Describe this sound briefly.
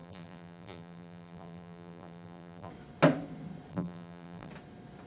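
Irregular light clicks and knocks of small objects being handled and set down on a bedside table.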